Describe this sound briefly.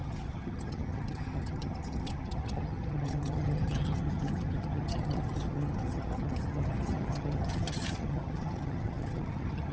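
A person eating tacos and chili: chewing, with scattered clicks and scrapes of handling the food and its container, over a steady low rumble.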